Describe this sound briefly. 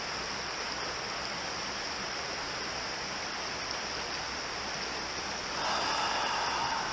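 Small mountain creek running steadily over a rocky bed.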